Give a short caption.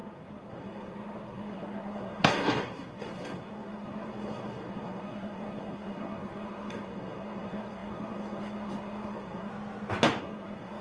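A steady low hum.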